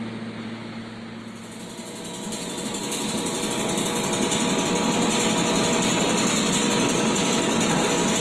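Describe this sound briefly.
SEPTA Regional Rail electric train running along the platform in an underground station.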